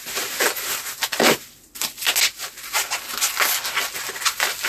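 Packaging being unwrapped by hand: irregular rustles, crinkles and short tearing sounds of plastic wrap and tape.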